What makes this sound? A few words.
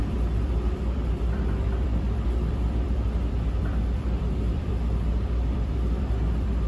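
train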